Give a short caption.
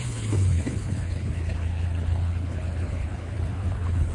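Road traffic passing close by.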